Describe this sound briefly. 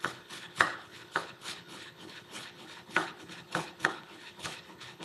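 Kitchen knife shredding cabbage on a wooden cutting board: quick, irregular knocks of the blade striking the board through the leaves.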